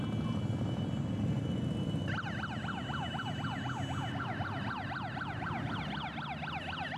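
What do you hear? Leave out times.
Procession of cruiser motorcycles riding past, their engines making a deep steady rumble.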